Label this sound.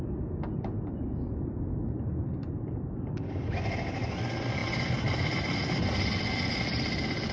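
drill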